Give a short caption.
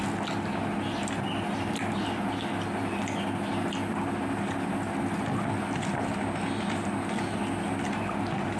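Eating rice by hand: chewing and irregular small clicks and ticks of fingers mixing rice against a steel plate, over a steady low hum.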